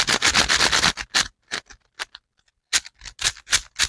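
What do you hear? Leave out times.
Plastic speed cube's layers being turned by hand.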